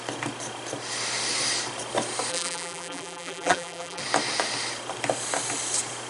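Airbrush hissing in short bursts of about a second, three times, with small clicks and taps in between over a steady low hum.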